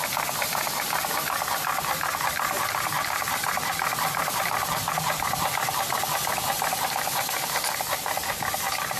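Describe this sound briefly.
Homemade single-cylinder spark-ignition petrol engine.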